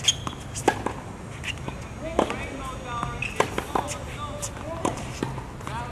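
Tennis rally on a hard court: a series of sharp pops from rackets striking the ball and the ball bouncing, several strikes a second apart.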